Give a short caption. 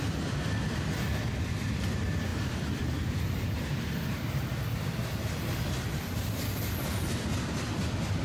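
Double-stack intermodal well cars of a freight train rolling past: a steady rumble of steel wheels on the rails, with wheel clacks.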